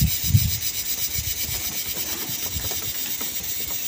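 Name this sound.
pen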